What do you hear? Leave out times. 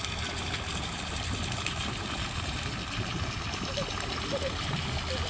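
Water splashing and trickling steadily into a small concrete pond from an inflow jet.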